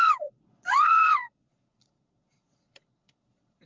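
A man shrieking with laughter: two high-pitched squeals, each under a second, one right after the other.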